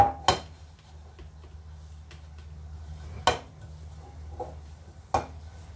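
Kitchen utensils knocking and clinking against pans and dishes: two sharp knocks in quick succession near the start, then single knocks a few seconds apart, over a steady low hum.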